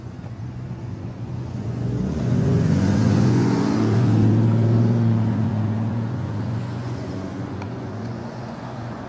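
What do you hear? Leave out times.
A motor vehicle passing close by.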